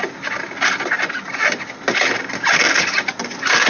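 Sheet-metal cover of a fluorescent light fixture being worked loose by hand to reach the ballast: scattered clicks, taps and scrapes of metal, with the loudest knock near the end.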